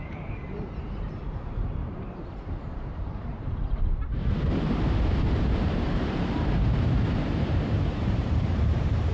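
Outdoor park ambience with wind on the microphone and a faint bird call near the start. About four seconds in, it cuts abruptly to a louder, fuller rush of wind noise.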